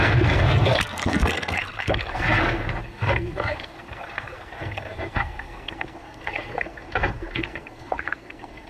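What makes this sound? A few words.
water splashing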